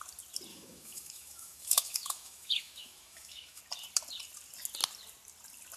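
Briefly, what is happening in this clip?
Several puppies eating broth-soaked bulgur from a plastic tub: faint, irregular wet chewing and lapping clicks as they eat hungrily.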